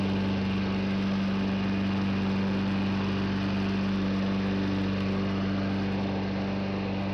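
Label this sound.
lawn mower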